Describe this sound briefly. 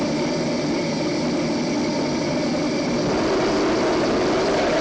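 Steady test noise from a loudspeaker driving a pipe duct to stand in for fan noise, passing through an expansion-chamber silencer lined with open-cell foam.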